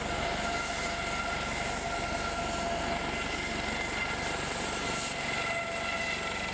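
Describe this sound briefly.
Aérospatiale SA365N1 Dauphin helicopter running on the ground with its main rotor turning: a loud, steady turbine whine made of several held tones over the continuous noise of the rotor.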